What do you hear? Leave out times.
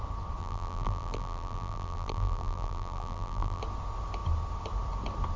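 Scattered clicks of a computer mouse.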